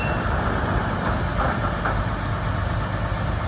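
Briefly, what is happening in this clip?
Crane warning beeper sounding while a container is hoisted.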